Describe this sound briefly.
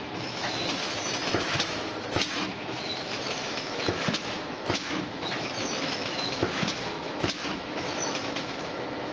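SF500F3 fully automatic continuous film sealer running, its conveyor belts and film feed making a steady mechanical noise with frequent irregular clicks and knocks.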